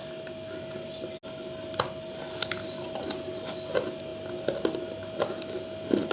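Crisp crunching bites and chewing into a dry chalky mineral lump close to the microphone, as sharp clicks coming several times a second from about one and a half seconds in, after a brief cut-out. A faint steady hum runs underneath.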